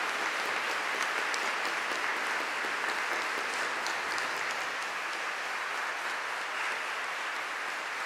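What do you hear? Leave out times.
Congregation applauding.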